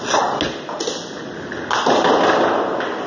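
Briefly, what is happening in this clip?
Bowling alley clatter: a few sharp knocks and thuds.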